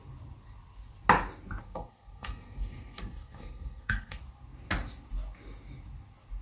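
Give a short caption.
Rolling pin rolling chapati dough on a stone countertop.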